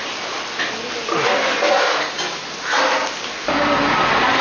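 Steady sizzle of fish frying in hot oil, with a few knocks of pans and utensils; the sound changes abruptly about three and a half seconds in.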